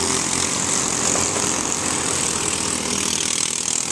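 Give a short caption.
Several microstock race cars' small engines running hard as they race together, the combined engine note swelling and easing slightly as the pack circles the track.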